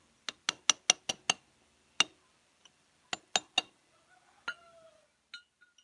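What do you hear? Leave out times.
Hammer striking the steel front-wheel hub of a tractor in quick runs of four to six sharp metallic blows with short pauses between them: tapping on the hub during a front wheel bearing replacement.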